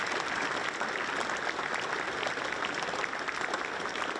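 A large crowd applauding, a dense, steady patter of many hands clapping.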